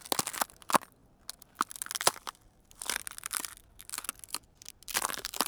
Soundscapes > Nature
Steps on ice. ice cracking. ice breaking.
breaking, ice